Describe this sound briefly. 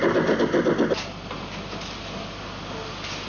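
Steam locomotive working hard, its rapid, rhythmic exhaust beats growing steadily louder.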